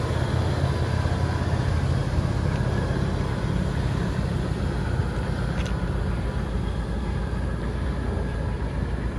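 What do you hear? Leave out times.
Rolls-Royce Silver Shadow's 6.75-litre V8 idling after a cold start, a steady low hum.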